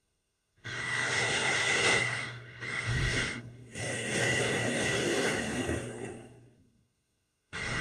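Slow, deep breathing of a person asleep close to the microphone: long breaths in and out, each a couple of seconds long, with a short pause before the next breath begins near the end.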